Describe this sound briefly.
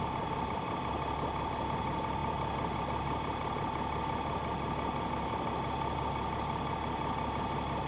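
Caterpillar C9 ACERT diesel engine of a Neoplan AN459 articulated bus running steadily, heard from the rear seats inside the bus.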